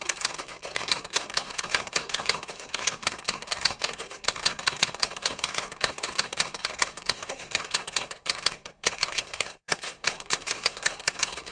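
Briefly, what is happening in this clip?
Rapid typing.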